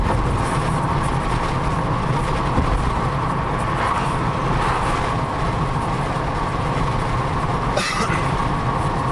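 Steady road noise from a car's tyres and engine on a concrete bridge deck, heard from inside the cabin, with a short burst of noise about eight seconds in.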